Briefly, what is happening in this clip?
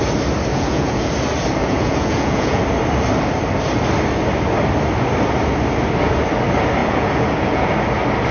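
MTR Island Line M-Train electric multiple unit running between stations, heard from inside the passenger car: a steady loud rumble of the train under way.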